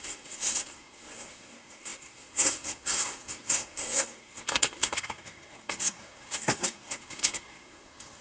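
Hand rubbing and dabbing paint onto a board: faint, irregular soft scuffs and pats, with a few sharper ticks.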